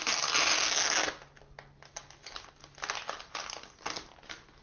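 Clear plastic protective wrap being pulled off a new smartphone: a loud crinkling rip lasting about a second, then shorter crinkles as the plastic is handled.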